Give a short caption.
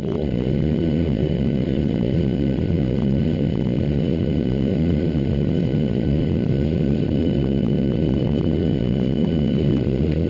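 Steady, loud cabin noise of a jet airliner in flight: engine drone and rushing air heard from a window seat, with a constant hum.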